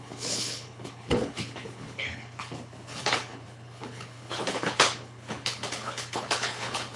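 Scattered knocks, taps and rustling of a person moving about a small room, over a steady low hum, with a louder thump near the end.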